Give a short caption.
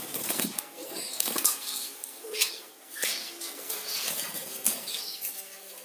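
King-size budgerigars fluttering their wings against the wire cage in several short flurries.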